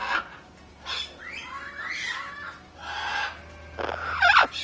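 Birds squawking: several short, harsh calls, the loudest a falling screech near the end.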